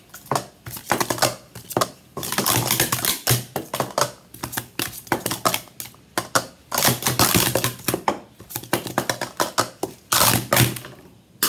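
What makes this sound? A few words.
stacking cups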